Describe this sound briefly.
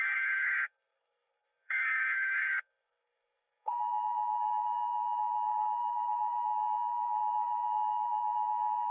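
Emergency Alert System SAME header.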